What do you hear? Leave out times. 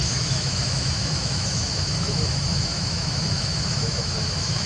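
Steady chorus of insects in the forest, a high even drone, over a low rumble.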